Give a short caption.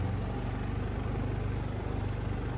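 Kioti NX-series diesel tractor engine running steadily.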